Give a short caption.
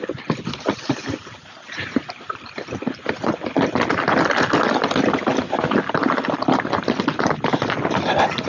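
Mountain bike descending a rocky trail.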